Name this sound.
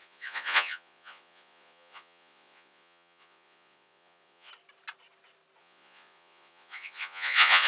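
car fender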